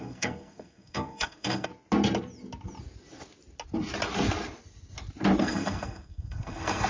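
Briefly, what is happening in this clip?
Stainless steel roasting tray being handled and slid onto a smoker's wire rack: irregular knocks, clinks and scrapes of metal on metal.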